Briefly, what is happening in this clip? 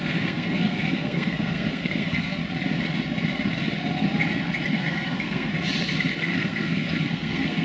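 Diesel railway engine idling steadily.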